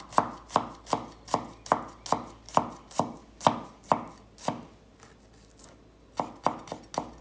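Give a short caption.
Kitchen knife chopping garlic on a wooden cutting board.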